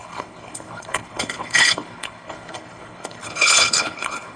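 Chopsticks and utensils lightly clicking against ceramic plates and bowls, with two louder ringing clinks about two seconds and three and a half seconds in.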